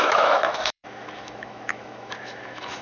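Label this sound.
plastic packaging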